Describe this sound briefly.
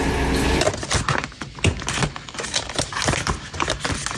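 An electric facial cleansing device buzzes steadily.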